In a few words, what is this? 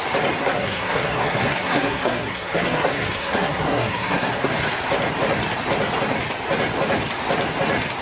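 passenger train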